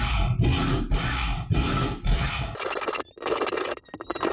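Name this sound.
hacksaw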